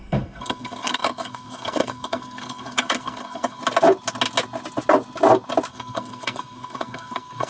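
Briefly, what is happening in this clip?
Irregular clicks and knocks of hands working with leads and tools on a workbench.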